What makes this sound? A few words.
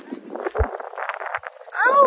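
voices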